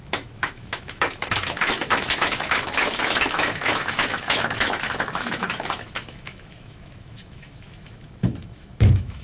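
Audience clapping after a scene on stage: a burst of applause that builds, stays full for a few seconds, and dies away about five and a half seconds in. A few heavy thuds follow near the end.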